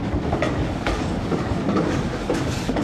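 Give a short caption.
Narrow-gauge passenger train rolling along the track: a steady rumble with irregular clacks of the wheels over rail joints.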